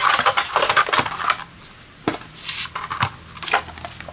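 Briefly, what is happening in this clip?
Hands opening a small white paperboard box: cardboard sliding, scraping and rustling in irregular bursts.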